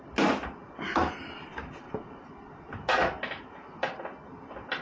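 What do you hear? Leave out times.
Hand tools clicking and clanking against metal while fasteners are worked on inside a Jeep TJ's front wheel well, in irregular short knocks.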